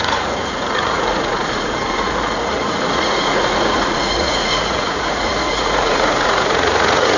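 Helicopter carrying an underslung load on a long cable, flying close overhead: steady rotor and turbine noise with a pulsing low beat from the blades, growing louder as it comes nearer.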